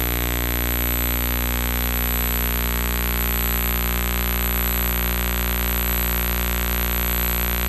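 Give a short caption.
Steady electrical hum and buzz with many overtones, the noise of an old game-film-to-DVD transfer that carries no game sound.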